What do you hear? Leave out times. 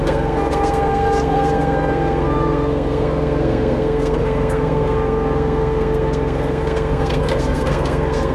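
Kubota LX2610 compact tractor's diesel engine running at a steady speed as the chained tractor moves down a snowy slope.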